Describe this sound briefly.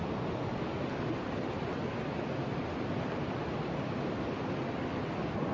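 Fast-flowing river rushing steadily over rocks.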